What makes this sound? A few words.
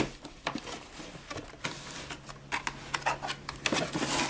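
packaging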